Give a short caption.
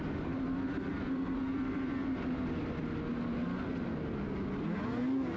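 Lynx Rave snowmobile engine running under way, its pitch rising and falling again and again as the throttle is opened and eased off.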